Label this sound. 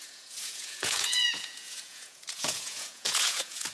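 axe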